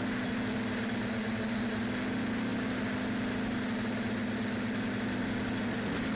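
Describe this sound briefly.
A TBS Discovery quadcopter's electric motors and propellers buzzing loudly, picked up by the camera mounted on the frame. The buzz wavers slightly up and down in pitch as the flight goes on.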